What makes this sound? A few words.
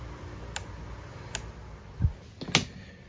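clicks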